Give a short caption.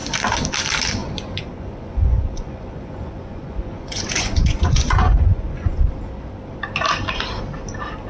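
Parts of an aluminium rechargeable LED flashlight being handled and screwed together.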